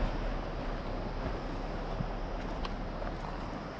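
Steady outdoor rushing noise with a few faint ticks.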